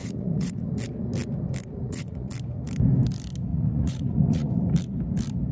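Ratcheting hand screwdriver clicking as a screw is driven into an RV door lock's mounting plate, an even click about three times a second.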